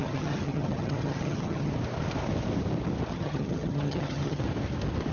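Heavy wind buffeting the microphone on a boat running at speed, over the steady sound of the outboard engine and water rushing past the hull, at about 38 mph cruise.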